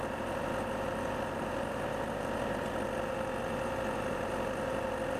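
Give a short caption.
Excavator engine and hydraulics running steadily while the helical screw pile driver attachment turns a screw pile into the ground.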